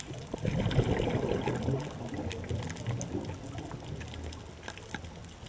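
Underwater sound of a scuba diver's exhaled bubbles, a gurgling rush that starts about half a second in and fades away, with scattered faint clicks.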